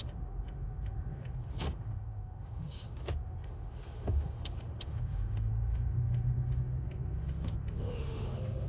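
Steady low rumble of a Toyota's engine and tyres, heard from inside the cabin while driving. It grows a little louder about halfway through, with a few faint clicks and knocks.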